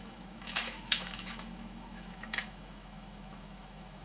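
Thin plastic chocolate tray crinkling as it is handled, in a cluster of short crackles about a second in and two more a little after two seconds.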